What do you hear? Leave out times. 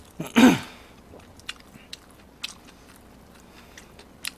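A person chewing a mouthful of food close to the microphone: a stream of small wet clicks and smacks.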